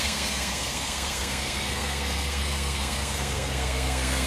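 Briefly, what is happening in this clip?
Street traffic and vehicle engines running on a wet road, with background voices. The sound changes abruptly several times.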